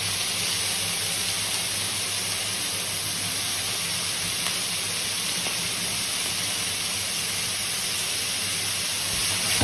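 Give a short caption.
Thin slices of meat searing in oil in a stainless steel pan, a steady sizzle and hiss.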